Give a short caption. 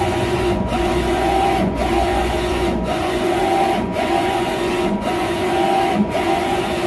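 Wide-format roll inkjet printer printing: the print-head carriage shuttles back and forth across the media with a steady motor whine.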